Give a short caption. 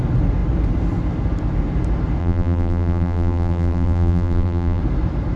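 Steady low rumble of a car's engine and tyres heard from inside the cabin while driving on a motorway.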